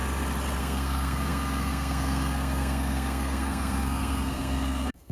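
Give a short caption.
A vehicle engine idling steadily.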